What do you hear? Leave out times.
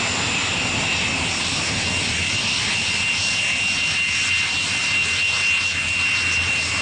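Folland Gnat jet trainers' Bristol Siddeley Orpheus turbojets running as the jets taxi: a steady high whine over a constant rushing noise.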